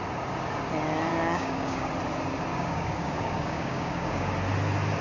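Steady low mechanical hum over a rushing background noise, the hum growing stronger near the end, with a faint voice briefly about a second in.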